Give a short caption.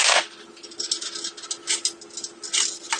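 Irregular small metallic clicks and taps as a throttle cable and its clamp are handled and fitted to a small engine's throttle linkage, with a faint steady hum behind at times.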